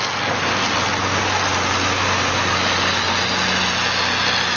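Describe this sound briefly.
Engines of several combine harvesters running together in a steady, unbroken drone.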